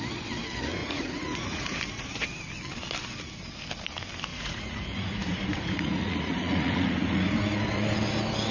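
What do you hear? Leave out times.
FMS FCX24 1/24-scale RC crawler's small electric motor and gears whining, the pitch rising and falling with the throttle.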